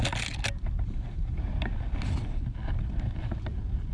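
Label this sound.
handling noise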